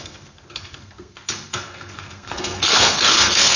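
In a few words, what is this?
impact driver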